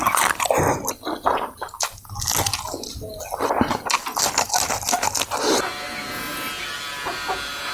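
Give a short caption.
Close-up mukbang eating sounds: chewing and lip-smacking on pork trotters and rice eaten by hand.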